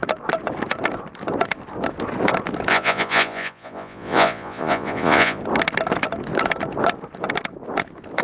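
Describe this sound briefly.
Dense rustling, scraping and knocking from a dog-mounted camera as the dog runs through forest undergrowth, with vegetation and fur brushing against the camera.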